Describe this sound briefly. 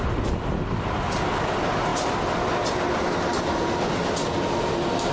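Amtrak electric-locomotive train with Amfleet coaches passing through the station at speed: a loud, steady rumble of wheels on rail with sharp clicks over the rail joints early on.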